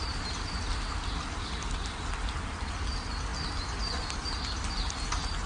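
Steady rain on a corrugated metal roof, with water pouring off the roof edge and splashing, and scattered raindrop ticks. A high, short chirping call repeats through it.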